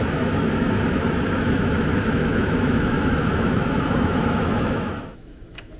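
Steady whirring noise of a running appliance, which cuts off sharply about five seconds in, leaving a few faint clicks.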